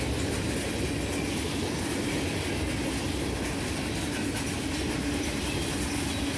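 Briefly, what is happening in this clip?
Freight train of open hopper cars rolling past, steel wheels clacking over the rail joints with a steady rumble.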